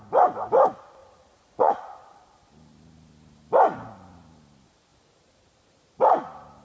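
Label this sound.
dog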